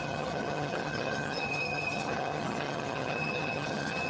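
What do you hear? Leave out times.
Vintage electric tram running along the track.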